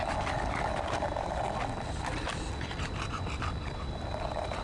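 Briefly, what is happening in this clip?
Bulldog panting hard and fast while riding a skateboard, over a steady low rumble of the board's wheels rolling on asphalt.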